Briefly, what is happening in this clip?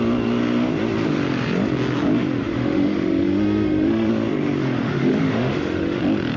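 Dirt bike engine revving up and down repeatedly as the rider accelerates, shifts and rolls off through corners and straights on a motocross track.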